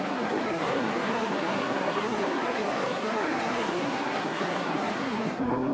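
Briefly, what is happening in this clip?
Steady wind and sea noise aboard the motor ship Oldenburg under way, with water rushing in the wake and wind on the microphone.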